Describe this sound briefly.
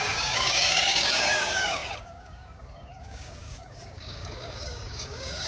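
Electric drive motors and gearboxes of RC scale crawler trucks whining, the pitch wavering up and down with the throttle, while they splash through a shallow stream.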